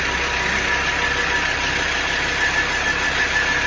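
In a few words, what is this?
diesel engine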